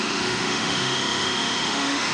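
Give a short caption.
Honda NX400i Falcon's single-cylinder engine revved up from idle, its pitch climbing in stages and held high.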